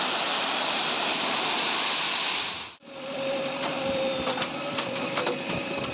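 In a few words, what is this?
construction machinery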